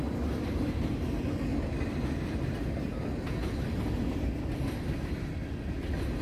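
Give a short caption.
Freight cars of a long mixed freight train rolling past: the steady rumble and clickety-clack of steel wheels on the rails.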